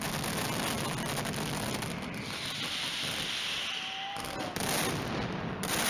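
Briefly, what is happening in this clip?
Mascletà finale.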